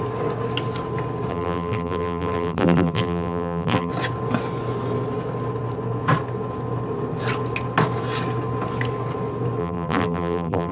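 Wooden spoon stirring a thick creamy filling in a skillet, scraping and knocking against the pan in sharp taps every second or two; the loudest tap comes about two and a half seconds in. A steady low hum runs underneath.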